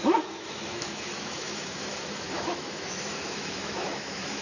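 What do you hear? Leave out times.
Automatic hand towel paper cutting machine running with a steady mechanical drone and rattle, broken by occasional sharp clanks.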